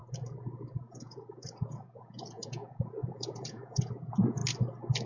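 Clear plastic nail polish swatch sticks on a ring clicking against each other as they are fanned and shifted by hand, in small irregular clicks with a few louder clacks about four to four and a half seconds in.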